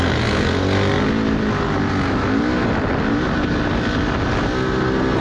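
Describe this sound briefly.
Engine of an off-road side-by-side running under load on a muddy trail, its pitch rising and falling again and again as the throttle is worked.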